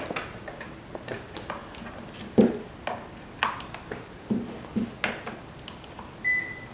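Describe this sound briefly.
A few clicks and knocks from handling test leads.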